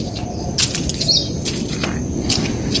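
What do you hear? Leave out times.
Birds chirping.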